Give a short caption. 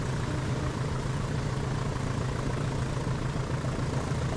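English Electric Class 20 diesel locomotive's turbocharged engine, heard close from the cab side window as the train moves off under power.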